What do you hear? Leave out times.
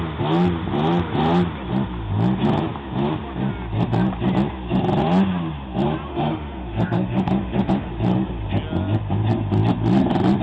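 Alfa Romeo 156 GTA race car's engine idling steadily.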